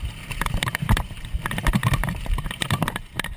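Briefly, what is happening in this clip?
Mountain bike ridden fast over a rough dirt singletrack, heard from a camera strapped to the rider: constant irregular rattling and knocking of the bike over the trail, over a low rumble of wind on the microphone.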